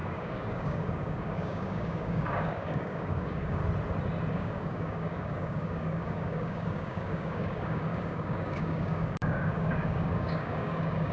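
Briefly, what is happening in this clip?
Steady low engine rumble with a hum from a passing RoRo cargo ship.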